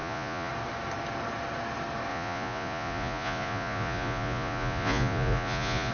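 Steady fan whir with a faint steady tone, from a Mac Pro 5,1's cooling fans, with one sharp click about four and a half seconds in.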